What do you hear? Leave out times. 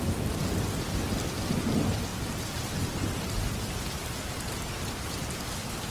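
Heavy rain falling steadily.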